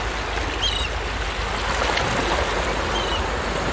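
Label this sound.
ocean waves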